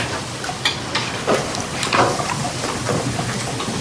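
Courtroom room noise as people move about: shuffling with a few scattered small knocks and clicks over a steady background hiss, and no clear speech.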